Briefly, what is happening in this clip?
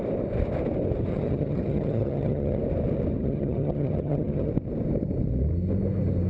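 Onboard sound of a turbocharged, rear-wheel-drive Audi S4 drift car at speed on track: a loud, steady mix of engine noise and wind on the camera microphone.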